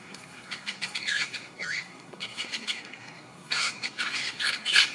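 Parrots squawking: a run of short calls in separate bursts, loudest in the last two seconds.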